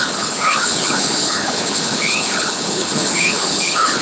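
Insects droning steadily at a high pitch, twice swelling louder for about a second, with short bird chirps scattered throughout.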